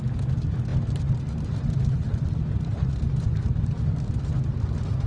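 Car driving on a wet road in the rain, heard from inside the cabin: a steady low road-and-engine rumble, with faint ticking of raindrops on the glass.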